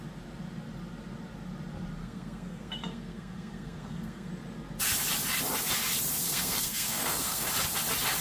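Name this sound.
air gun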